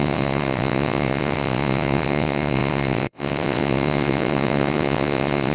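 Steady, even background rumble with a low hum, like ventilation or traffic noise, broken by a brief drop-out at an edit just past halfway.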